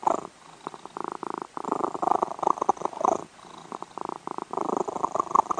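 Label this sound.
cat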